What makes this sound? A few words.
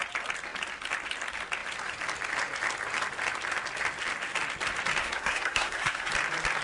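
crowd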